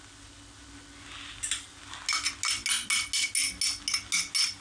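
Metal spoon knocking and scraping inside a small glass jar to get the garlic paste out. A quick run of sharp glassy clinks, several a second, starts about two seconds in.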